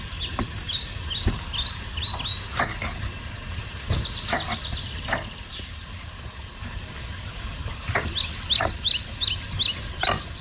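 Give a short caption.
Hand-forged chef knife cutting pineapple on a wooden cutting board.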